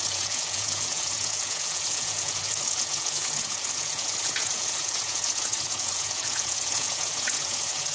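Chicken pieces and freshly added potato chunks sizzling in a stainless steel pot: a steady hiss with a few faint ticks.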